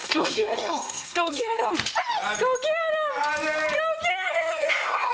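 A dog whining and whimpering in long, wavering high cries, broken by short yelps, excited at a homecoming.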